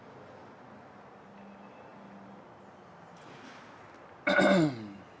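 A man clearing his throat once, a short loud rasp falling in pitch, near the end, over faint steady background noise.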